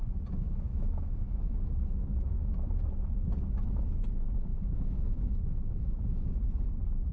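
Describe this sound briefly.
Steady low rumble of a car driving on a gravel road, heard from inside the cabin: tyre and road noise with the engine, and a few faint ticks.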